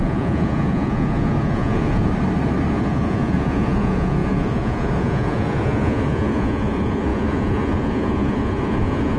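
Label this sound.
car interior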